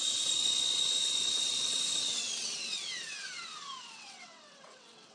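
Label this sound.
RC helicopter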